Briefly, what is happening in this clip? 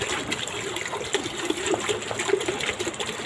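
Liquid poured from a plastic jerrycan into a plastic bucket of white granules.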